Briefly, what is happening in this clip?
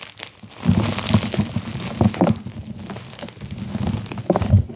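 Blocks of blue-dyed gym chalk crushed and crumbled by hand: dry crunching and crumbling in irregular bursts, with sharp snaps as pieces break apart, and a few short pauses.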